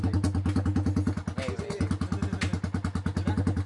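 Yamaha Exciter 150's single-cylinder engine idling through a homemade exhaust muffler made from a drink can, a loud, steady train of exhaust pulses at about eight a second.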